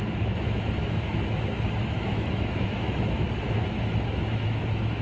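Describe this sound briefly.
Steady drone of a sightseeing aircraft heard from inside the cabin: a strong low hum over loud rushing noise.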